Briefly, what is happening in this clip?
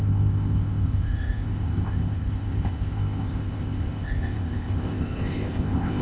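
Passenger coaches rolling slowly past on the rails during shunting, wheels rumbling with a few sharp clicks.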